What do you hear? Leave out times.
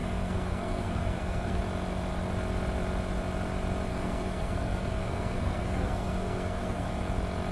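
Honda Super Cub C125's single-cylinder four-stroke engine and exhaust running at a steady cruise, picked up clearly with little wind noise.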